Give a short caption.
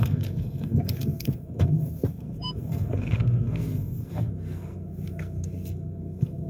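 Volkswagen Golf engine idling at about 1000 rpm, heard from inside the cabin as a steady low hum, with scattered light clicks and rattles over it.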